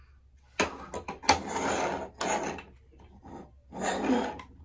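A plastic Lightning McQueen toy car knocks twice on a wooden tabletop about a second in. It is then pushed back and forth, its wheels rolling and rubbing on the wood in scraping bursts.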